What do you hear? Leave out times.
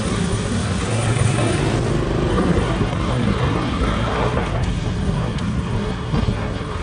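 Motor scooter being ridden in traffic.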